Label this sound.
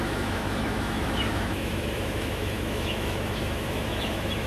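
ambient noise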